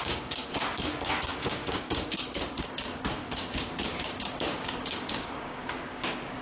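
Quick, even knocks of a tool striking raw meat on a cutting board, about five a second, stopping after about five seconds, then two single knocks near the end.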